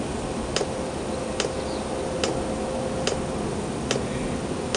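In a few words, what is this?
fuel pump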